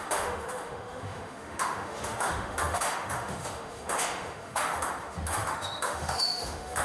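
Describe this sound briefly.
Table tennis balls clicking off bats and tables in quick, irregular strings of rally hits, from play on two tables at once, with a few heavier knocks among them.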